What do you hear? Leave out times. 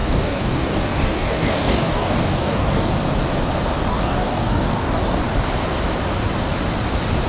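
Ocean surf breaking on the shore: a steady rush of noise with a low, uneven rumble underneath.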